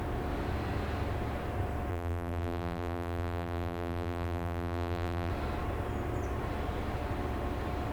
Soundscapes > Urban
A Spring Day With Machinery and Birds In A Residential Neighborhood-003
This is the last part of a 3 part field recording made one spring day of a residential neighborhood featuring road work and lots of chirping birds. This last part is not very busy.